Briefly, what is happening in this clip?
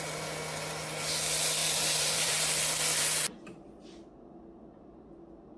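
Pork belly strips sizzling on a hot induction grill plate as they are laid down with tongs.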